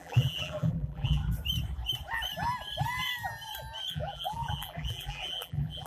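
A crowd of marchers whooping and yelling, in many short rising-and-falling calls that overlap and repeat, over a run of low thumps.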